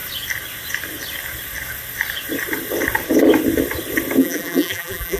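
Dog chewing and swallowing a whole rabbit: scattered small clicks of jaw work, with a louder run of chewing about halfway through.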